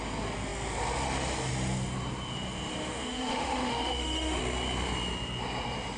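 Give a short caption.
Funcopter electric RC helicopter in flight: the steady high whine of its motor and drive, with the rotor sound rising and fading as it manoeuvres, over a low rumble that swells and eases.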